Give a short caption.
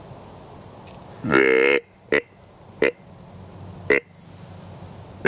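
Whitetail deer grunt call (grunt tube) blown by a hunter to imitate a buck and draw deer in.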